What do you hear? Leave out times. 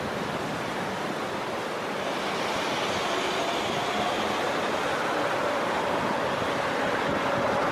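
Steady rushing of Haslam Creek's water below, mixed with traffic on the road and highway. The traffic noise swells a few times.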